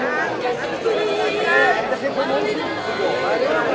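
Chatter of a large crowd of diners talking at once, many voices overlapping.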